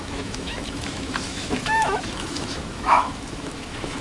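A newborn Mame Shiba puppy gives a faint, short squeak about two seconds in, amid soft sniffing and rustling from the mother dog nosing it in the bedding.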